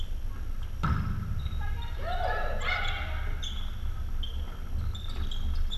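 Volleyball players shouting short, high-pitched calls to each other during a rally in a gymnasium, with a sharp hit of the ball about a second in.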